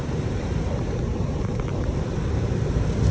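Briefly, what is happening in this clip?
Automatic car wash heard from inside the car's cabin: a steady low rumble of water and wash machinery on the car body.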